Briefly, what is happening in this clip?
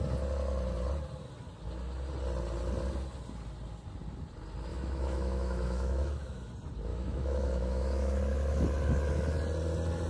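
John Deere tractor's diesel engine revving hard under load as it tries to pull a loaded trailer out of deep mud, in long surges that drop back several times before building again.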